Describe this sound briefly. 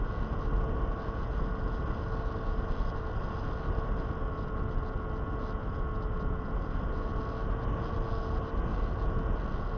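Electric motor and propeller of a Micro Interceptor RC plane running steadily in flight, a steady whine with a slight waver in pitch, with wind rushing and buffeting over the onboard microphone.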